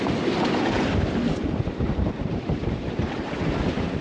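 Wind gusting across the microphone in rumbling buffets, stronger from about a second in, over the wash of the open sea around the boat.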